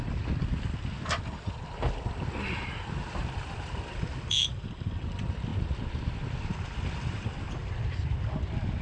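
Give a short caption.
Twin Mercury outboard motors running at slow trolling speed, mixed with wind on the microphone and water washing along the hull, with a few short sharp clicks scattered through.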